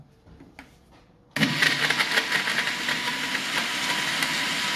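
Countertop blender switched on about one and a half seconds in, chopping soaked dates in a little water: uneven and choppy at first as the blades catch the pieces, then running steadily. Before it starts, a few light knocks as the lid is fitted.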